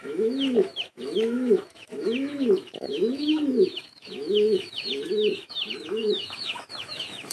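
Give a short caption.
Baby rock pigeons (squabs) peeping at the nest in a quick, continuous run of short, high, falling chirps.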